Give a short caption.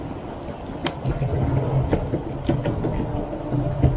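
Light metallic jingling and clinking over steady rolling and wind noise from a bicycle ride.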